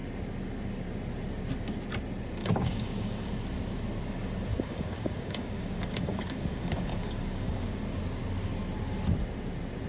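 Steady low rumble heard from inside a stationary car buffeted by strong storm wind, with scattered light clicks and a soft thump about two and a half seconds in.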